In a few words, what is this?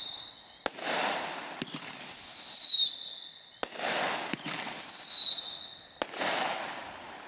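fireworks cake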